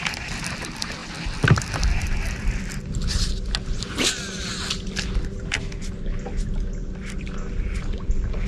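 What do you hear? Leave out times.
Baitcasting rod and reel being handled and cast.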